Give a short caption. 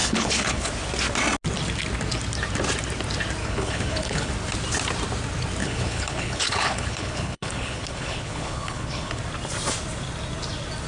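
A metal spoon scraping and tapping irregularly on a steel tray while boiled fish is flaked off the bone by hand, with scattered sharp clicks.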